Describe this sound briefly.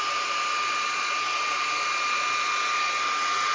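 Handleless hair dryer running steadily, a rush of air with a constant high whine from its motor, blowing acrylic paint across a canvas.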